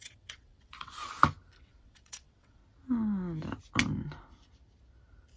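Small ribbon scissors snipping thin ribbon: a few light clicks, then a sharp snip about a second in, and another snip about three and a half seconds in.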